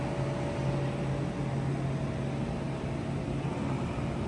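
Steady low mechanical hum, like an idling engine, over outdoor background noise.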